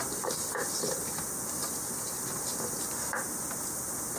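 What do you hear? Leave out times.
Silicone spatula scraping and tapping against a glass bowl and plastic food-processor bowl as whole garlic scapes are pushed in and drop into it.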